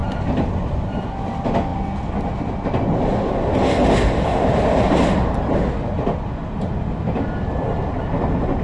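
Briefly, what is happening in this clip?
Local train running, heard from inside the carriage.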